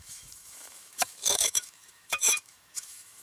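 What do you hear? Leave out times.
Digging shovel stabbing and scraping into plowed soil and corn stalk stubble.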